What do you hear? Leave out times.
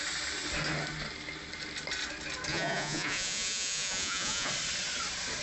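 Small steam tank locomotive hissing steadily as steam escapes from its open cylinder drain cocks, with a few louder puffs of steam.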